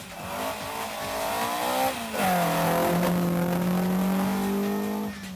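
Rally car engine accelerating hard: the revs climb, break briefly about two seconds in, then hold loud and high before dropping in pitch and level near the end as the car goes past.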